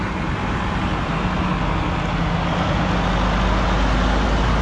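Diesel engine of a semi tractor-trailer hauling a tanker trailer, running with a steady low drone as the truck drives up close and passes, growing louder.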